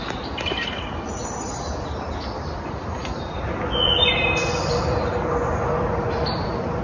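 Steady low rumbling noise on the microphone during an uphill trail hike, with short bird chirps about three and a half seconds in.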